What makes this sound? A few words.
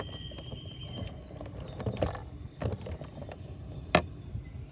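birds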